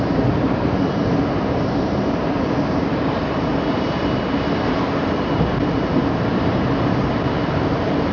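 R32 subway car rolling along elevated track at low speed: a steady rumble of wheels and traction motors with a constant low hum, mixed with heavy rain on the car. A single louder thud near the end.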